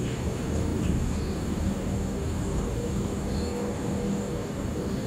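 Steady, high-pitched insect drone, with a few short, faint chirps every second or two.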